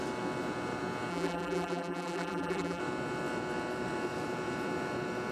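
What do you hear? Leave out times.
Electric arc welding on a steel plate: the arc sizzles steadily over a steady hum.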